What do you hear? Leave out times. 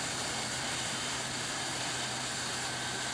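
Saab 37 Viggen's Volvo RM8 turbofan running at taxi power as the jet rolls along the runway.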